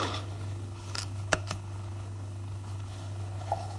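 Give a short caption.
A few light knocks as phones are set down in a row on a hard surface.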